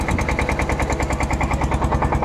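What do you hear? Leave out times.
An engine running steadily, with a rapid, even chugging and a steady whine above it.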